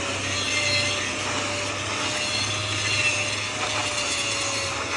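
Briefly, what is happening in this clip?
Handheld electric angle grinder cutting and grinding a steel truck frame rail: a loud, steady motor whine over the hiss of the disc biting the metal.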